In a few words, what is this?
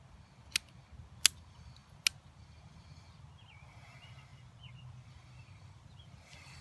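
knife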